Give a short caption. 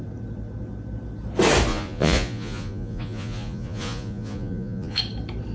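Two sudden knocks of handling off to the side.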